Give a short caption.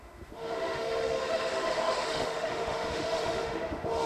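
Diesel freight locomotive's multi-tone air horn sounding for a grade crossing: one long blast.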